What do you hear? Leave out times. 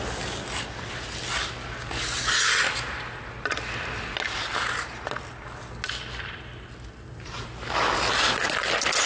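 An ice hockey goalie's skate blades scraping and pushing across the ice in several bursts during push-outs and shoot-drag slides. Sharp clacks of stick, puck and pads are scattered through, over a steady low hum.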